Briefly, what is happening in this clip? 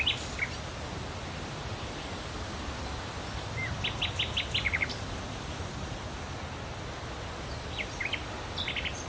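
Outdoor ambience of wild birds calling: scattered short chirps and whistles.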